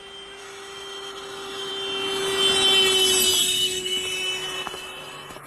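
A steady droning hum with a high whine above it, swelling to its loudest about two and a half seconds in and then fading out before the end.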